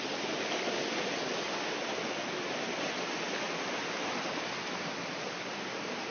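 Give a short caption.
Floodwater rushing across a street in torrential rain: a steady sound of flowing water.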